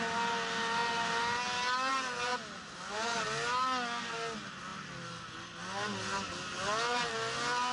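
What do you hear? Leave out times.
Polaris RMK Khaos 850 snowmobile's two-stroke twin engine revving hard, its pitch rising and falling again and again as the sled works through deep powder.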